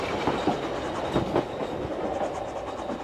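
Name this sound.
steam locomotive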